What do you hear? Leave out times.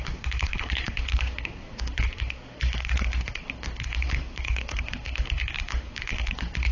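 Typing on an OwLab Voice65 custom mechanical keyboard with lubed and filmed Alpaca linear switches, a polycarbonate plate and PBT Cherry-profile keycaps, with a mousepad under the board. It is a continuous run of keystrokes broken by a few short pauses.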